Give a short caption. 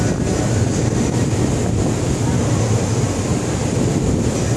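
Steady, loud low hum and rumble of a ship's machinery, unbroken throughout, with an even hiss over it.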